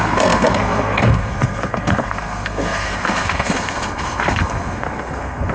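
Scattered light clicks and knocks of handling and movement around a car's interior trim, with one sharper knock about a second in, over a low steady background hum.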